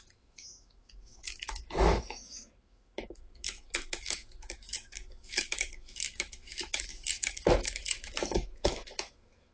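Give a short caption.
Handling noise of a plastic-and-metal flexible shaft extension and bit holder being fitted to an electric drill: scattered clicks, clacks and knocks on a wooden tabletop.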